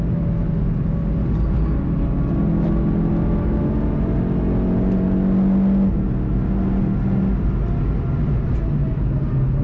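In-car sound of a VW Golf 7 GTI TCR's turbocharged 2.0-litre four-cylinder pulling hard at high speed, over constant road and wind rumble. The engine note climbs slowly through the first half, then shifts as the car comes off full throttle later on.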